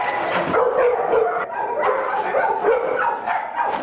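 A crated bully-breed dog barking and yipping in a rapid, nearly unbroken string, a show of food aggression at a person close to its bowl.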